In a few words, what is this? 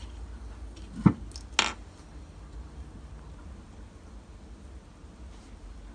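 steel ruler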